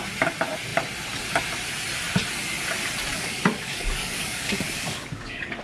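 Kitchen tap running water into a sink as a bowl is rinsed, with several sharp clinks of dishes against the sink. The water stops abruptly about four and a half seconds in.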